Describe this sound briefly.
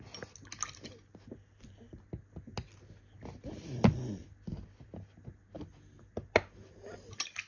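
Small hand tools scraping and tapping at a dinosaur dig-kit egg: irregular clicks and scrapes.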